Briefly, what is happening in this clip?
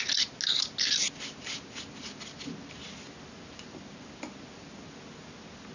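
Pressed blush powder being scraped and broken up in its plastic compact with a metal spatula.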